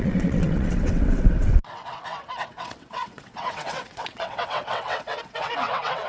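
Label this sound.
goose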